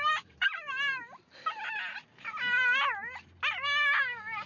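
Small fluffy dog "talking": a run of about five drawn-out, yowling vocalizations whose pitch wavers up and down, with short breaks between them.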